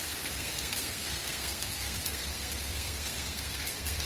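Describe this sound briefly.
Hailstorm: small hail falling steadily, pattering on broad shrub leaves and the ground as a dense hiss of tiny ticks, with a low rumble underneath at times.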